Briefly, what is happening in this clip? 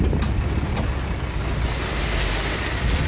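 Komatsu crawler bulldozer's diesel engine running steadily with a deep rumble.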